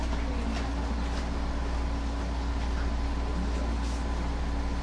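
Steady low rumble, with a faint steady high tone and a few faint clicks.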